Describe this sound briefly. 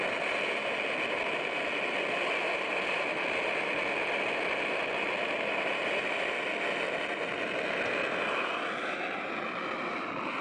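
Gas-heated soldering iron's burner hissing steadily while a zinc seam is soldered.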